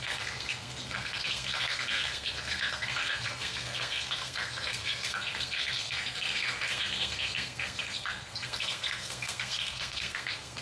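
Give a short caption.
Metal utensil knocking and scraping in a cooking pan while food sizzles in hot oil.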